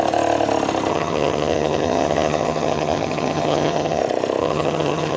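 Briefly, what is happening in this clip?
Two-stroke chainsaw cutting through a coconut palm trunk.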